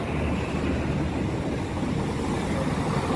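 NI Railways diesel multiple unit passing close by over a level crossing: a steady noise of its underfloor engines and wheels on the rails as the last carriage goes past.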